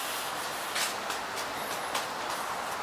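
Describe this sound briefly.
Steady outdoor background hiss.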